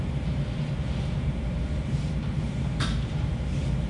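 Room tone: a steady low hum, with a faint click about three seconds in and another just before the end.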